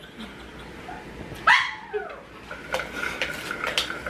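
A dog barks once, a short call a little under two seconds in.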